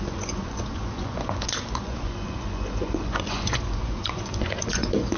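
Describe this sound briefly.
A person chewing food close to the microphone with the mouth closed, with small wet mouth clicks scattered throughout.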